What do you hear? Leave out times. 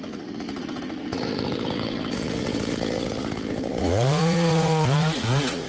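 Stihl chainsaw running, revving up and dropping back several times between stretches of steadier running.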